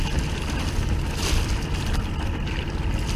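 Boat engine running steadily at idle, with water splashing and dripping as a wet cast net is hauled up out of the water beside the hull, and a louder splash near the middle.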